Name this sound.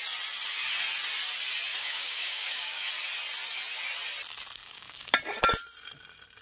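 frying batter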